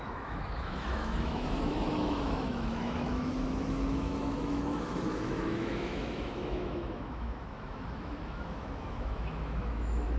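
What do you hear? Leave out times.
Street traffic.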